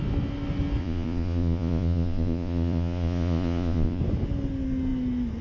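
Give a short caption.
Yamaha YZF-R1 (RN12) crossplane inline-four engine running hard at track speed, its pitch climbing and falling repeatedly as the rider accelerates, shifts gear and brakes. A heavy rush of wind noise runs underneath.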